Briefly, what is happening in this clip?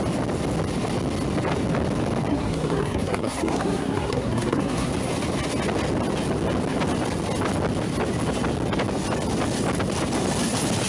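Steady running noise of a suburban local train heard from an open door or window as it moves along the track.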